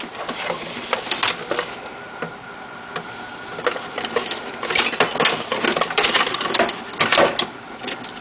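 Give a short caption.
Irregular clicking and rattling for most of the stretch.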